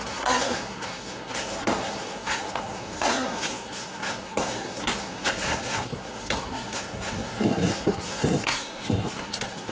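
Tennis rally on a clay court: sharp racket-on-ball strikes every second or two, with shoes scuffing on the clay between them.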